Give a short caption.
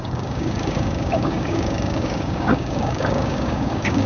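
Steady water and wind noise around a small fishing boat, with a few light knocks and clicks.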